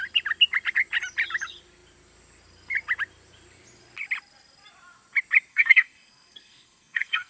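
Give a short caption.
Young yellow-vented bulbul (trucukan) singing.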